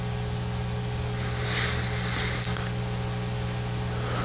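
Steady electrical hum and hiss from the microphone and sound system during a pause in speech, with faint rustling and two soft clicks about two and a half seconds in.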